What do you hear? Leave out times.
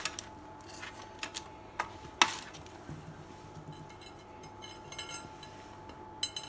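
Metal knife tapping and scraping against a plate as grilled beef suya strips are cut and pushed around on the paper lining, with scattered sharp clicks.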